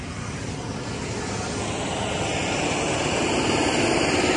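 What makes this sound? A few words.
tractor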